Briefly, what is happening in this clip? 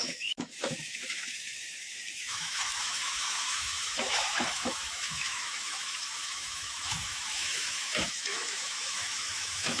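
Marinated chicken pieces going into hot oil and spice paste in a large iron kadai.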